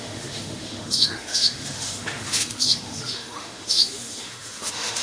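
Small birds chirping: a handful of short, high, falling chirps at scattered moments, over a faint steady low hum.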